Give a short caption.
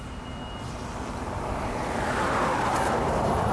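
A vehicle passing by.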